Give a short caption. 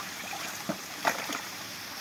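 Scattered knocks and handling noises over low outdoor background.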